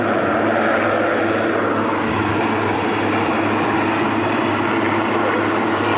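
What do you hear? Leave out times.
Low-flying navy helicopters running steadily overhead: a continuous drone of rotor and engines with a thin, steady high whine.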